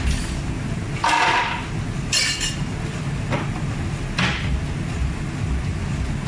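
Bottles and glassware knocking and clinking at a bar, three short clanks spread over several seconds, then a steady loud rushing noise starts near the end.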